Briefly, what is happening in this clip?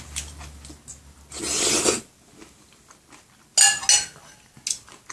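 Close-up eating sounds: short slurps and chewing of ramen noodles. A metal fork clinks against the glass bowl a few times.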